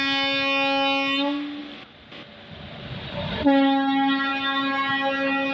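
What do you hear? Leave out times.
Indian Railways electric locomotive sounding its horn.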